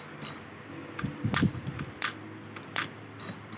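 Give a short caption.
Spinning fishing reel being handled: irregular sharp metallic clicks and taps, a dozen or so, some with a brief ring.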